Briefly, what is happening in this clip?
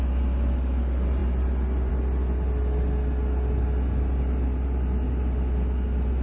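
Diesel engines of two Sakai pneumatic-tyred road rollers running steadily as they roll slowly over fresh asphalt: a steady low rumble.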